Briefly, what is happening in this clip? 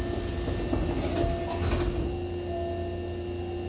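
A Hankyu 7000-series train's double sliding doors closing: a click as they start to move.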